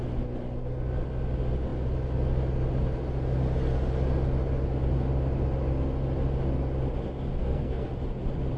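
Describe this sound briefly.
Motor scooter riding through city traffic, its engine running steadily under road and wind noise, heard from the rider's seat.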